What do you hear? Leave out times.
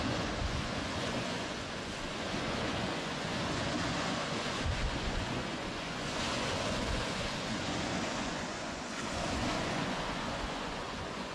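Small waves breaking and washing up a sandy shore.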